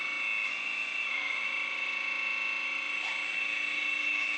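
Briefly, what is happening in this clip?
Hydraulic pump motor of a 1/14-scale metal RC excavator running with a steady high-pitched whine, its pitch dipping slightly a few times as the boom and arm are worked.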